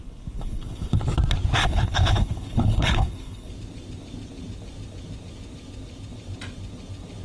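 Electric hub-motor wheel, powered from supercapacitors, spinning with a steady low running hum. About one and a half to three seconds in, a cluster of loud scraping knocks cuts in over it, and a single light click comes near the end.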